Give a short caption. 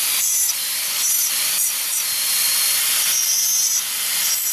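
Handheld electric angle grinder grinding a handful of small steel pieces: a harsh, steady grinding hiss that surges and dips many times as the disc bites and eases off the metal.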